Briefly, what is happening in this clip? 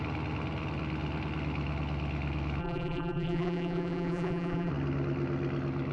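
A 2021 Dodge Charger Scat Pack's 6.4-litre 392 Hemi V8 is remote-started through its rear exhausts.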